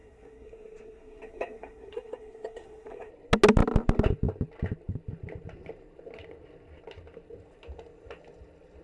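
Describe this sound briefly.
Pool water heard underwater through an action camera's waterproof housing during an underwater hockey game.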